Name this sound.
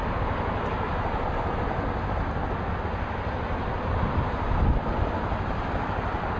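traffic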